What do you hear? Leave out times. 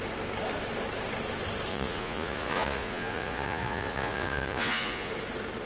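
Heavy rain pouring down in a steady dense hiss.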